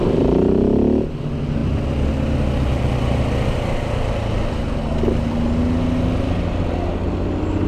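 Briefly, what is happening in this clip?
A V12 car engine with a very loud exhaust runs close by in traffic. It holds a steady note.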